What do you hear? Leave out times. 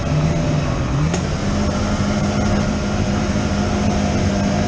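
1990 BMW E30 316i's M40B16 four-cylinder engine, heard from inside the cabin while driving. The revs climb and drop with the throttle.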